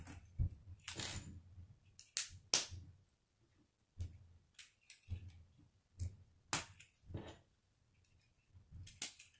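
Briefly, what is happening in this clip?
Plastic K'nex rods and connectors clicking as they are snapped together and handled, in irregular sharp clicks with short pauses between them.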